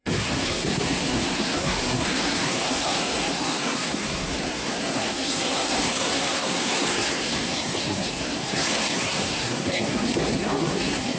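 Ocean surf washing in around people standing in the shallows: a steady rush of water that swells twice as waves break. Voices of several people talking can be heard faintly over it.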